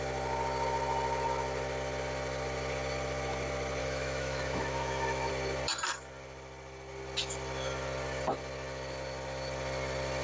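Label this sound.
air compressor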